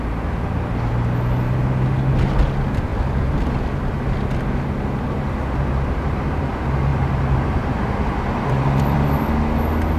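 Car engine and road noise of a moving car in city traffic, a steady rumble whose low hum rises and falls slowly with speed. A single knock about two seconds in.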